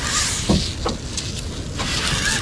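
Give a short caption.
Conventional fishing reel being cranked, winding in line on a hooked sturgeon, over a steady low rumble.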